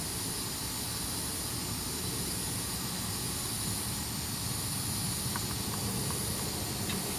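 A chorus of cicadas in the background forms a steady high-pitched drone that slowly swells and fades, over a louder low steady rumble.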